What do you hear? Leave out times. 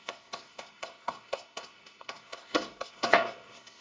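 Hands handling a hollowed-out soft refractory kiln brick and a drill-press vise: irregular scraping and rubbing strokes mixed with sharp clicks and knocks.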